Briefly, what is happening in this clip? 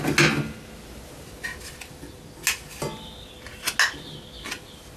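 Pressed-steel toy truck body and plastic parts being handled, with scattered knocks, clicks and scraping.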